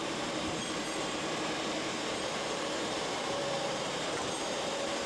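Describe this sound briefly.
Steady noise of machinery running, even and unbroken, with a faint low hum; no crimping strokes stand out.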